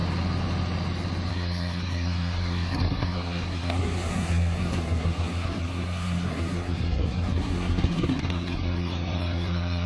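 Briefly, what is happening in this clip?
Farm tractor engine running steadily under load with a deep, even hum as it pulls a bund-forming implement through wet paddy-field mud.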